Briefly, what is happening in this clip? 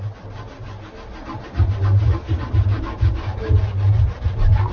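Hand rubbing a cloth back and forth on the painted steel trunk lid of a Mercedes W203, wiping off the adhesive residue left where the badge letters were removed.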